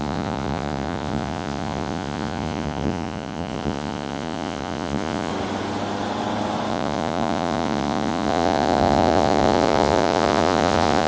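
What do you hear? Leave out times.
Triumph Tiger 800's three-cylinder engine running as the motorcycle is ridden, with wind noise.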